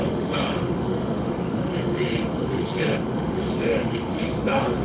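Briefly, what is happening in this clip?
Steady road and engine noise inside a moving car, heard from the cabin, with faint voice-like sounds now and then.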